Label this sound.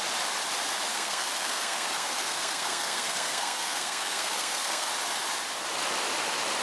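stream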